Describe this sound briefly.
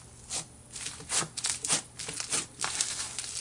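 Hands kneading and stretching microfloam slime, glue slime packed with tiny foam balls, giving a dense crunchy crackling as the beads are squeezed and pulled.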